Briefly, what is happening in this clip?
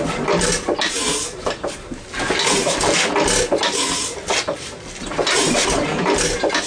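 Hercules 2½ HP hit-and-miss engine turned over by hand at the flywheel through five compression strokes.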